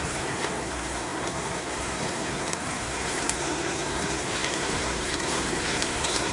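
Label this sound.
frying chicken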